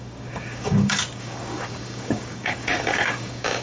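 Hard objects being handled and set down on a workbench, clinking and knocking like crockery and small tools. A sharp clink comes about a second in, then a run of lighter clicks and rattles near the end.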